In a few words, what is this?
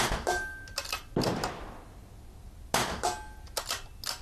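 rifle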